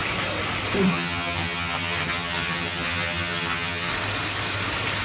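Broccoli chicken sizzling in a wok on the stove, a steady soft hiss as its liquid cooks off and the curry dries. A short murmur of a voice about half a second in.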